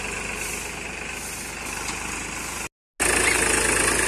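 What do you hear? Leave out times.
Diesel engine of a Powertrac (Escorts) tractor running steadily as it drives with a mounted disc plough.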